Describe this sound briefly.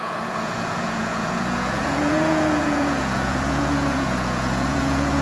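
Older Mercedes-Benz G-Class engine pulling under load as the truck crawls a front wheel up a concrete wall.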